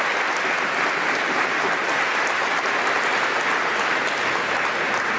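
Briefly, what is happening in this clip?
Audience applauding.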